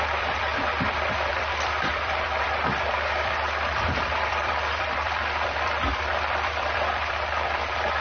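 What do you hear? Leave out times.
Chicken pieces deep-frying in hot oil in a wok.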